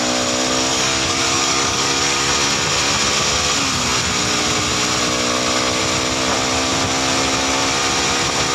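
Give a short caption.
Modenas NS200's single-cylinder engine pulling at highway speed under a steady rush of wind and road noise.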